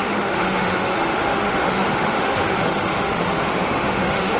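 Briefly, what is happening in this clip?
Airbus A380 jet engines at takeoff power: a loud, steady jet noise with steady whining tones running through it as the airliner rolls and lifts off.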